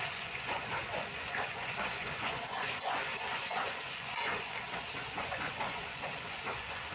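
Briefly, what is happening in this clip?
Vegetables frying in oil in a steel kadai, a steady sizzle.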